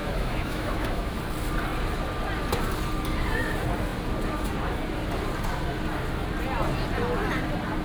文心第一黃昏市場, Nantun Dist., Taichung City - walking in the Evening Market
walking in the Evening market, Traffic sound
Nantun District, Taichung City, Taiwan